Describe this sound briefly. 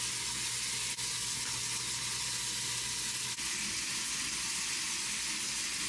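Bathroom faucet running into a sink.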